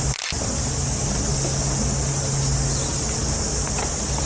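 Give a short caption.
Outdoor garden ambience.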